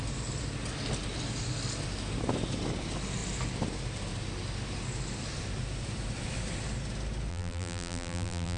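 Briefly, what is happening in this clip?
Steady low rumble of engine and road noise heard from inside a moving car's cabin.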